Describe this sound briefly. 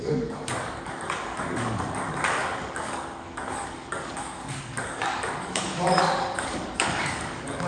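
Table tennis ball clicking off bats and table in quick rallies, with more ball clicks from a match at a neighbouring table.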